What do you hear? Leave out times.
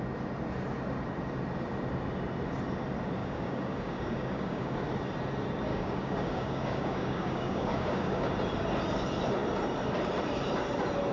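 NYC subway train approaching and pulling into an elevated station. Its rumble and rail clatter grow steadily louder.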